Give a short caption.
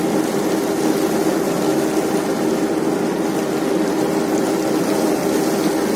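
Steady drone of a research ship's deck machinery, a winch paying out cable to lower a heavy sediment corer. A couple of steady low hum tones sit over a wash of mechanical noise.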